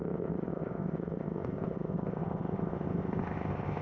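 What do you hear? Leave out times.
Eurocopter EC135 twin-turbine rescue helicopter flying low and hovering close.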